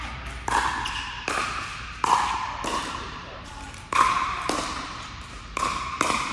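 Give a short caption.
Pickleball paddles hitting a hard plastic ball.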